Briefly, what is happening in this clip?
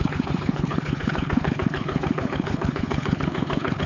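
Single-cylinder diesel engine of a Kubota RT155 two-wheel walking tractor chugging steadily under load as it pulls a disc plough through flooded paddy mud.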